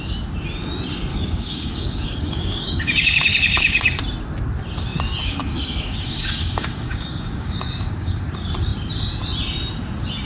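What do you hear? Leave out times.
Several wild songbirds singing and chirping at once.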